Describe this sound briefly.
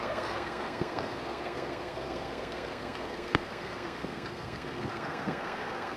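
Steady rushing hiss of water pouring from an outlet on a moored fishing boat's hull into the harbour, over a steady machinery hum.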